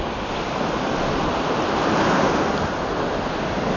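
Small waves breaking and washing up on a sandy beach, a steady rush of surf, with some wind on the microphone.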